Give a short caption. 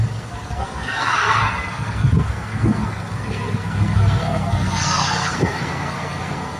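Freight train moving slowly during switching, with a steady low diesel hum.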